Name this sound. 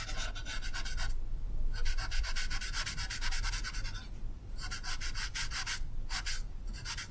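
drawing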